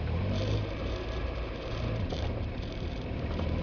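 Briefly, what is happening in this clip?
Rumbling road and wind noise from a vehicle rolling over cracked asphalt.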